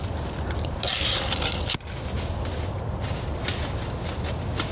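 Dry leaves and twigs crackling and crunching underfoot as someone moves through brush, with a sharp click about two seconds in.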